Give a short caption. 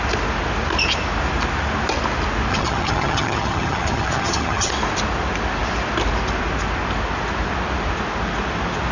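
Tennis ball struck back and forth during a rally on a hard court.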